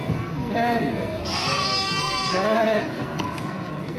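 Children imitating sheep, bleating several times in a row in wavering, quavering voices, the loudest and highest bleat coming about midway.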